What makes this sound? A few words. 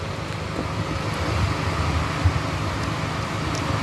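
background noise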